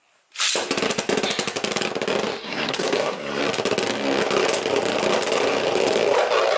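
Beyblade Burst spinning top (Ace Dragon B-133 with its Grand Dragon stamina layer) starts under a second in with a burst of clattering clicks, then spins in the plastic stadium with a loud, steady whirring scrape.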